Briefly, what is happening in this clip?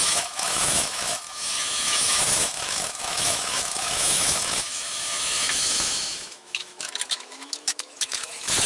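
Drill press cutting into a steel plate with a twist bit.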